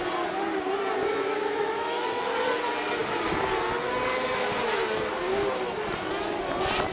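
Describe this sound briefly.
Winged sprint cars racing on a dirt oval, their V8 engines running continuously, the pitch rising and falling over and over as the cars go through the turns and down the straights.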